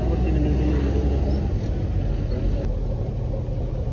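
Taxi car running along a wet road, heard from inside the cabin: a steady low engine and road rumble.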